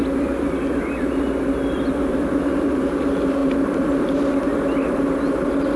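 Distant drone of a TEP70 diesel locomotive's engine, a steady hum that grows slowly louder as the train approaches, with small birds chirping now and then.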